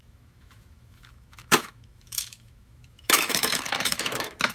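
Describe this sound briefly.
Art supplies being put down on a table: a few sharp knocks as a spiral sketchbook and a boxed pencil set are laid down.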